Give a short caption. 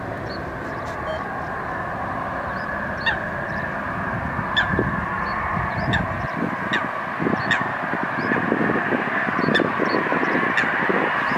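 Geese honking again and again.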